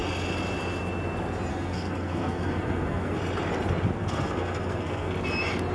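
Steady low mechanical hum under outdoor background noise, with a brief louder burst of sound near the end.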